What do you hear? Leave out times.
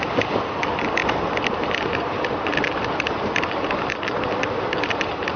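Passenger train running at speed, heard from an open coach door: a steady rush of wheel and wind noise with a quick, uneven run of sharp clicks and clacks from the wheels on the track.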